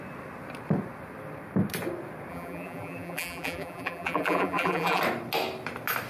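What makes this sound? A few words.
hand tools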